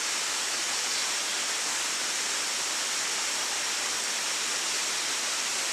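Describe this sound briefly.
Rainforest insects droning steadily in two high-pitched tones.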